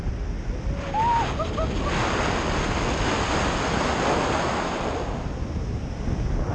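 Wind buffeting the camera's microphone during a tandem parachute descent under canopy: a steady rushing noise that gets louder about two seconds in and briefly drops out near the end.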